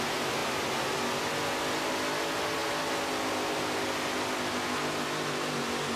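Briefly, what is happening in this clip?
Mini rod pulling tractor's engine running flat out under load as it drags the weight sled down the dirt track, a steady, loud, noisy engine drone holding its pitch.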